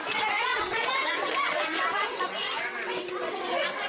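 Many children's voices talking and calling over one another at once: the lively chatter of a crowd of schoolchildren.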